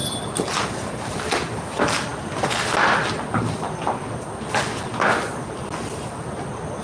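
Feather-and-string wand cat toy swishing through the air and brushing across a tile floor: a string of short scraping swishes, the loudest about three seconds in.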